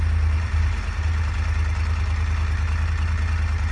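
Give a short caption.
2016 Moto Guzzi Griso 1200 8V's air-cooled transverse V-twin idling steadily just after start-up, its throttle bodies being balanced at idle and running pretty well balanced.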